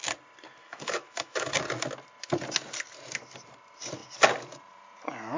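Irregular clicks and knocks of a plastic motorcycle battery case being handled and moved about, one or two sharper than the rest, over a faint steady whine. A man's voice begins near the end.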